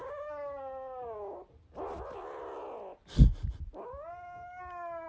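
Grey kitten giving long drawn-out meows: two long pitched calls with a rougher, breathier one between them. A loud thump lands a little after the middle.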